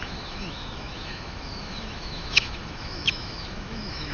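Birds chirping repeatedly in short curved calls, with a few sharp clicks, the loudest about two and a half seconds in.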